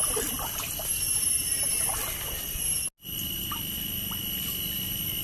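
Mangrove ambience: a steady high insect drone with faint water trickling and small splashes around the boat. The sound cuts out completely for a moment a little over two and a half seconds in.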